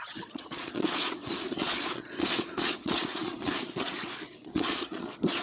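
Hands working damp fishing groundbait in a soft fabric bucket, up close: scraping and rustling in irregular strokes.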